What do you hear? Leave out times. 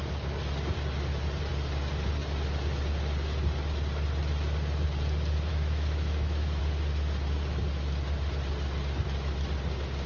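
Inside a car driving through heavy rain: the steady low drone of the engine and tyres under a constant rush of rain hitting the roof and windscreen.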